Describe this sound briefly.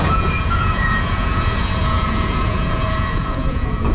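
Steady low mechanical rumble with a faint high whine, from machinery and ventilation in an airport boarding corridor, with a few light clicks.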